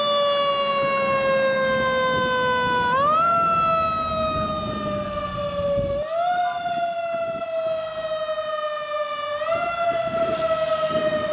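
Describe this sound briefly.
Fire engine siren.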